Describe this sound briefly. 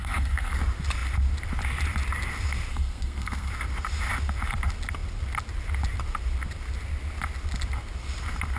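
Skis running through powder snow in downhill turns, a rushing hiss that swells and fades with each turn, over a steady low wind rumble on the microphone.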